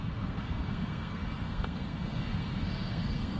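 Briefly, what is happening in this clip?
Ocean surf washing onto a sandy beach, mixed with wind rumbling on the microphone.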